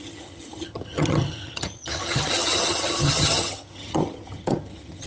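Screwdriver work on a kei truck's interior door trim: a handful of sharp clicks and knocks, with about a second and a half of rapid clicking starting about two seconds in, as the door pull's Phillips screws are worked loose.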